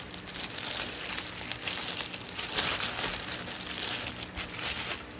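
Clear plastic packaging crinkling and rustling while being handled and pulled open to unwrap a ceiling fan blade.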